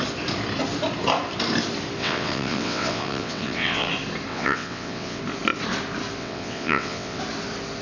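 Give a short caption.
Domestic fattening pigs in a crowded pen grunting, with short sharp calls and knocks, over a steady hum.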